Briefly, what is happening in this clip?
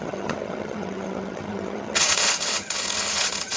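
Electric arc welding on steel.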